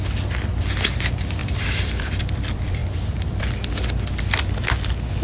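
Paper banknotes rustling faintly as they are slid into a clear plastic binder envelope and handled, with a few sharp clicks near the end.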